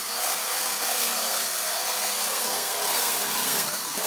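Handheld power drill spinning a sanding disc against rusty sheet-metal in a car's engine bay: a steady, loud abrasive grinding over the drill motor's whine, stripping rust and old paint down for primer.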